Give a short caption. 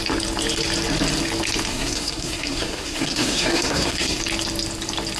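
Dhekhra dumplings deep-frying in hot oil in a kadai: a steady sizzle full of fine crackles. A spatula moves through the oil now and then.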